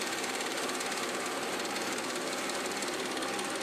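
Small single-stage two-stroke snowblower engine running steadily at full throttle as the machine is pushed through snow.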